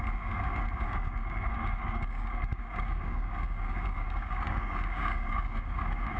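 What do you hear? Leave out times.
Steady wind rushing over a bicycle-mounted action camera during a fast downhill ride, with a constant low rumble.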